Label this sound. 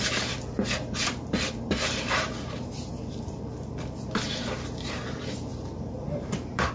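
spoon stirring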